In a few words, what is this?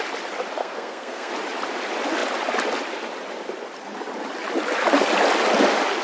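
waves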